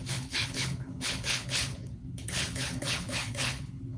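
Hand-pump spray bottle misting water onto hair in rapid trigger spritzes, several a second, with a brief pause about two seconds in.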